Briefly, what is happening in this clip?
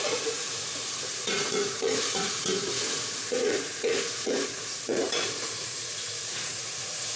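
Chopped onions and green chillies sizzling steadily in hot oil in an aluminium pot, frying until golden.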